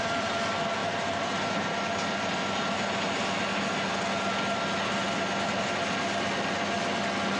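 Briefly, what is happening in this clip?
International Harvester 1206 tractor's turbocharged six-cylinder diesel running steadily under load, pulling a MacDon 4000 mower conditioner cutting thick alfalfa-grass hay.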